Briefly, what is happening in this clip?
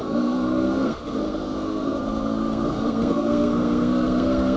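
Dual-sport motorcycle engine heard from the bike while riding a dirt trail.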